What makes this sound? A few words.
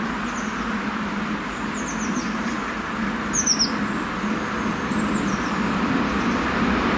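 train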